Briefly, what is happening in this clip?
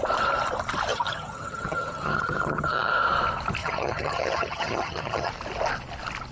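Water sloshing and splashing around a kayak, with scattered knocks and handling noise.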